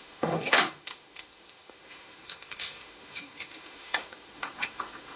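Pliers clinking and scraping on a steel hot plate about half a second in, then scattered light ticks and crackles from the hot plate and the steel bar heating on it.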